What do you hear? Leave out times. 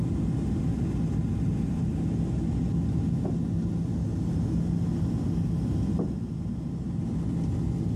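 Cabin noise of a Boeing 767-400ER in flight.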